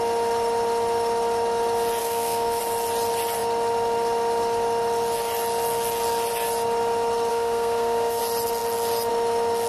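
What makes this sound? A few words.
drum sander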